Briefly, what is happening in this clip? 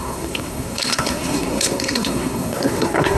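Scattered metallic clicks and knocks of a hex-bit driver turning the clamp bolt on a Formula RX hydraulic brake master cylinder as it is snugged up by feel.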